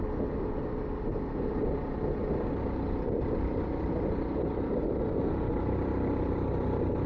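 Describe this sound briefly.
2021 Honda Monkey's 125cc air-cooled single-cylinder four-stroke engine running under way, its note shifting as the throttle changes. Wind rumble on the microphone sits underneath.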